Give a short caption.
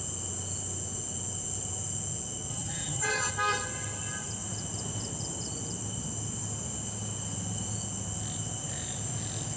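Night insect chorus, crickets shrilling in a steady high-pitched drone.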